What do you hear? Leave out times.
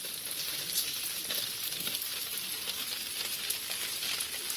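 Water overflowing from a rooftop plastic water tank (tinaco) and spattering down a brick wall: a steady hiss of many small splashes. The tank is overfilling and spilling to waste.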